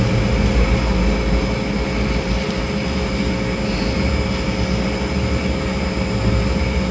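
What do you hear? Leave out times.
A steady machine hum with a low rumble and faint, constant whining tones.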